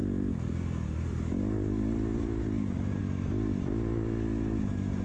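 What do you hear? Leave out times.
Dirt bike engine under hard riding, its pitch rising and falling over and over as the throttle is worked on and off through a tight trail.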